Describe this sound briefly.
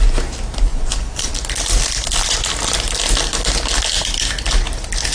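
Foil wrapper of a 2012 Elite Extra Edition baseball card pack being torn open and crinkled by hand.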